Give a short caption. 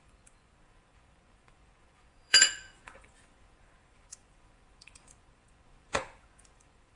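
Ceramic soup bowls clinking as the soup is served.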